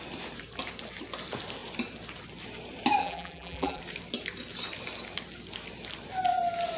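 Basset hound puppies eating wet mush from a shared pan: wet lapping and smacking with scattered clicks and knocks against the pan. Near the end a puppy gives a short, high, falling whine.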